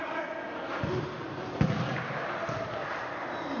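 A ball thudding during indoor mini-football play: two sharp thuds, about a second in and a louder one just before two seconds, over players' voices and the running noise of the game.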